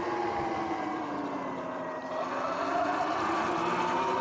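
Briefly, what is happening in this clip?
Sur-Ron Light Bee X electric dirt bike's motor whining, its pitch falling as the bike slows and rising again as it picks up speed.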